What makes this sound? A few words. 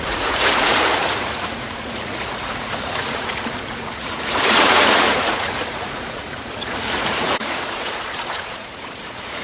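ocean waves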